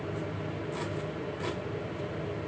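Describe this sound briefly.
Chef's knife chopping celery on a plastic cutting board.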